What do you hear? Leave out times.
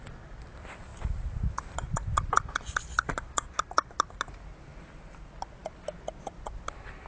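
Footfalls on dry, hard-packed dirt.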